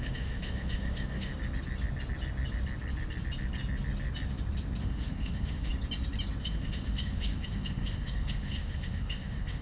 Bird calls, Frogs chirping, in the park
Da’an District, Taipei City, Taiwan, 28 June